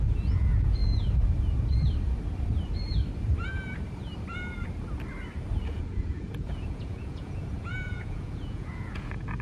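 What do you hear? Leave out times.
Birds chirping outdoors: many short, high, hooked notes scattered throughout.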